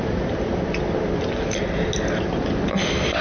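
Someone eating a cheeseburger: faint wet chewing and small mouth clicks. Just after two and a half seconds in there is a louder stretch, a brief voiced sound and a bite into the burger.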